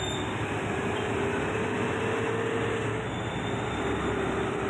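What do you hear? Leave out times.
Heavy tanker truck's diesel engine running under load on an uphill grade as it passes close, with a steady whine over the engine noise.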